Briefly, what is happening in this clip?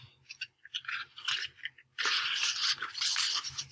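Pages of a paperback book being handled and flipped.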